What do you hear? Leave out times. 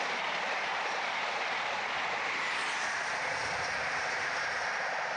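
GNER HST (InterCity 125) diesel train approaching and passing at speed.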